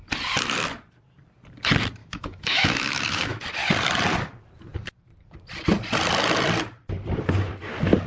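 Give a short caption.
Cordless drill driving long wood screws into pine, about a dozen in turn.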